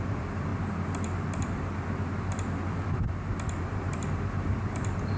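Light clicks from a computer mouse, each a quick pair, several times while settings are picked in software. A dull thump about two and a half seconds in is the loudest event, all over a steady low hum.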